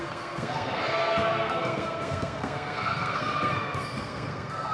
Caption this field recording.
Tech Note : Sony PCM-M10 internal microphones.